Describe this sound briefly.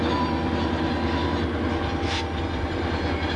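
EMD GP9 diesel locomotive's two-stroke 16-567 engine running steadily as the locomotive moves a cut of hopper cars.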